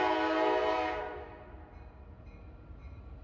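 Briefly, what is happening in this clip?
Diesel freight locomotive's air horn sounding the grade-crossing signal: two long blasts, one short and a final long one, over the low rumble of the approaching locomotive.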